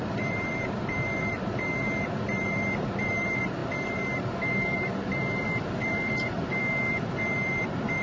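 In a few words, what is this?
reversing alarm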